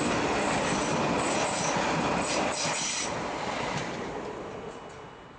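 Stadler FLIRT III electric multiple unit passing at speed: rushing wheel and rail noise with a high-pitched wheel squeal that comes and goes, then fading away over the last two seconds as the train leaves.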